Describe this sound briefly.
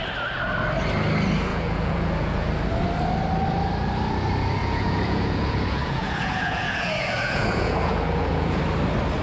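Onboard sound of a go-kart lapping a track: its motor note rises and falls over and over as it speeds up on the straights and slows for the corners.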